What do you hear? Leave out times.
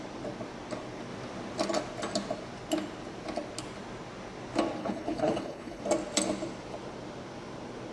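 Brass pipe fittings and an adjustable wrench clicking and clinking against each other and the positioner's metal housing while a fitting is threaded into its port, in scattered clusters of small metallic clicks.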